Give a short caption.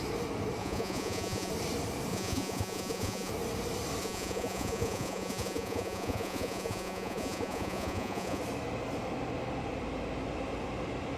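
Tokyu 8500 series electric train running in a tunnel, heard from inside a motor car: a steady hum from the Hitachi traction motors and gears over wheel and rail rumble.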